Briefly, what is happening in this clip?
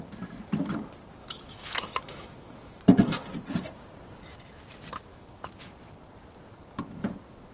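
Titanium wood-burning tent stove being lit: scattered crackles and pops as the split kindling catches, with irregular metal clinks and knocks from the stove and its door being handled and shut.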